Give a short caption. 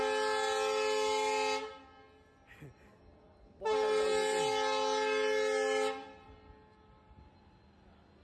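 A train horn sounding two long, steady blasts of several tones at once.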